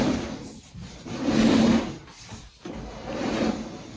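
Sewer inspection camera's push cable being fed into the line in strokes, rubbing and sliding: three swells of scraping noise about a second and a half apart, the middle one the loudest.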